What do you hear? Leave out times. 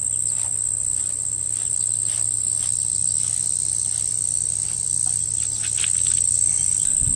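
Insect chorus.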